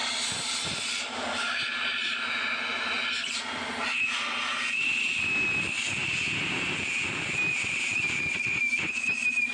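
A steady high-pitched whistling tone setting in about four and a half seconds in and holding, over a steady low hum and rough rubbing-like noise.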